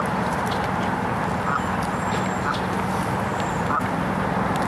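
Canada geese giving five short calls, about a second apart, over a steady background hum. A small bird chirps once, high-pitched, near the end.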